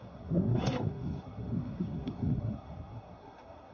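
Wind buffeting the microphone in uneven gusts, with a single sharp knock about a second in.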